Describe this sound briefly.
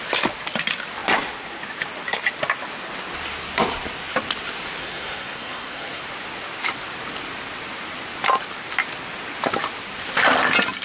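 Axe chopping and splitting firewood on a log: a series of sharp, irregularly spaced blows with the wood cracking and splintering.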